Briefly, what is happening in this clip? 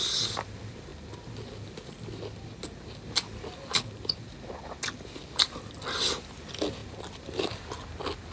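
Close-miked chewing and mouth clicks of a person eating rice and pork curry by hand, many short, irregular wet clicks.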